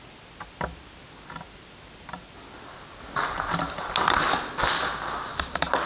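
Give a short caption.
Footsteps scuffing and crunching over a gritty concrete floor in a small enclosed space.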